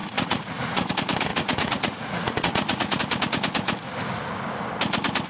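M2 Browning .50-calibre heavy machine gun firing in several bursts of rapid shots, about nine rounds a second, with short pauses between the bursts.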